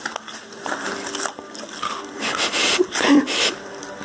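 A chocolate milk carton's plastic screw cap being twisted open and its seal pulled off: a few small clicks at first, then crinkling, scraping noises in the second half.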